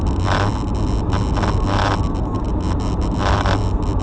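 Road and engine noise heard inside a car driving on a slushy winter highway: a steady low drone, with a few brief hissing swishes.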